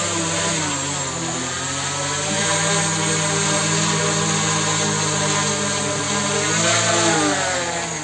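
The two propeller motors of a V-Copter Wing L100 twin-rotor drone running while it is held in the hand, a steady whirring hum. Its pitch dips slightly early on and rises again about seven seconds in, then it starts to fade near the end as the motors slow.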